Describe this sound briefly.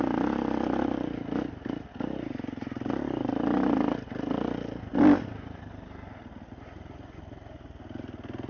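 Off-road dirt bike engine under way, its pitch rising and falling as the throttle is opened and closed over rough ground, with several sharp knocks from the bike.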